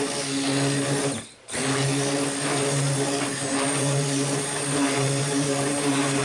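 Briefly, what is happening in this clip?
Handheld stick blender running in a plastic tub of oils and lye solution, blending cold process soap batter. It runs in bursts.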